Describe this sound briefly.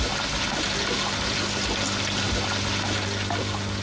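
Crackly hiss with scattered faint clicks over a steady low electrical hum, the noise floor of a worn videotape soundtrack with no programme sound.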